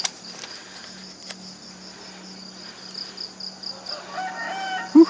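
Steady, high, pulsing insect chirping, with a short pitched animal call, crowing-like, about four seconds in.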